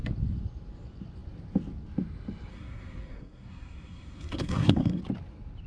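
A small snook being unhooked by hand on a plastic kayak: a few short, light knocks, then a louder flurry of the fish flapping and knocking against the hull about four and a half seconds in.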